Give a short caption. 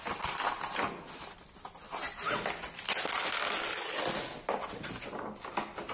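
Clear plastic bagging film crinkling and crackling as it is peeled off a freshly molded glass-fibre glider wing, in several bouts with short pauses between.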